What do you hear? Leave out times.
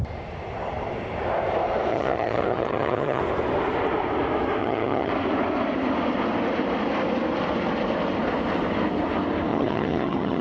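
Jet roar from a formation of Chengdu F-7 fighters flying overhead, its pitch falling slowly as they pass.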